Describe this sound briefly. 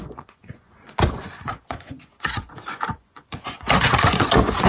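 Scattered small clicks and taps of hands handling things.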